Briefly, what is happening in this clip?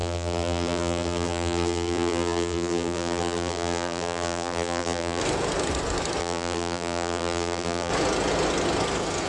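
Light aircraft piston engine idling steadily at about 1200 rpm, heard from inside the cockpit.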